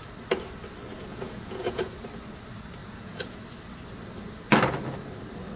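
Small clicks and taps of a screwdriver working the screw terminal on an aluminium-cased DC-DC charger while a cable is fastened to it, then one louder, sharp knock with a short ring about four and a half seconds in as a tool is put down on the table.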